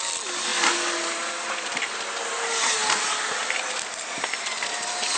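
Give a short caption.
Aerosol spray can hissing in short bursts as black paint is sprayed onto hanging 3D-printed plastic taillights, with a faint wavering hum beneath.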